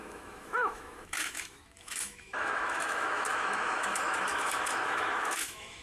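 A car cassette deck sounds one recorded bird call through its speaker. Then a string of sharp plastic clicks as the tape cassette is taken out and handled, a steady hiss for about three seconds, and a sharp clunk near the end as a cassette is pushed into the deck's slot.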